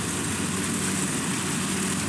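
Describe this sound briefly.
Kubota DC70 Plus combine harvester engine running steadily under load while harvesting rice, at an even pitch.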